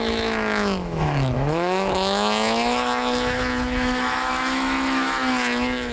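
Rally car engine revving hard. Its pitch drops briefly about a second in, then climbs back and holds high and steady before cutting off suddenly near the end.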